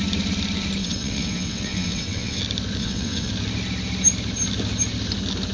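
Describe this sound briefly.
ATV (quad) engine running at an even pace as the machine rolls along, its note swelling and easing a little. Two short sharp knocks in the latter part.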